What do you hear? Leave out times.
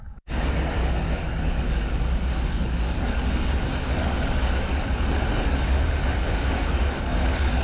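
A snowmobile running at speed across the ice, its engine and track noise mixed with heavy wind rumble on the microphone.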